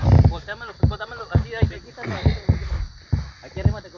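Indistinct men's voices talking in short bursts, broken by several dull low thumps.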